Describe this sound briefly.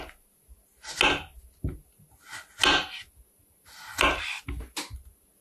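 Kitchen knife slicing whole white button mushrooms on a wooden cutting board.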